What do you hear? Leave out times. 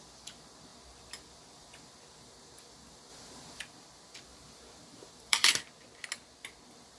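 Metal chopsticks and a spoon tapping and clinking against ceramic bowls during a meal: scattered light clicks.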